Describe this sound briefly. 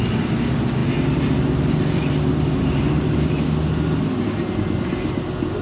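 Wheel loader's diesel engine revving up and down again and again as it lifts and tips buckets of soil, with a dump truck's diesel engine running alongside.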